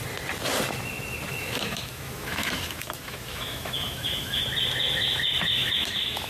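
A songbird singing in the woods, a fast run of repeated high notes lasting a couple of seconds in the middle, over a faint steady hum. A few scattered knocks and rustles of logs being handled on a stacked-log wall.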